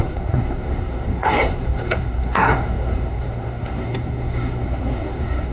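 Chef's knife cutting through a bell pepper onto a plastic cutting board: a few soft cuts and taps, the loudest about two seconds in, over a low steady hum.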